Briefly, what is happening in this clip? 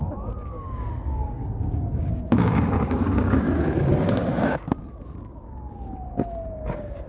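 An emergency-vehicle siren wailing, its pitch sliding slowly down, up and down again.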